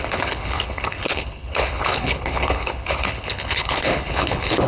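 Small paper parts envelope from a fuel pump rebuild kit being handled and opened by hand: light rustling with a run of short, sharp crinkles and clicks.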